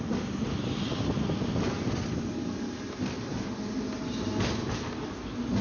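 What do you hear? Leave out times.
Hong Kong double-decker electric tram running along its street track: a steady rumble of wheels on rail.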